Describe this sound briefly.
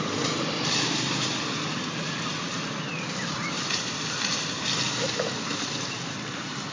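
Steady outdoor background noise: a low rumbling haze with a hiss that swells and fades, and no clear animal calls.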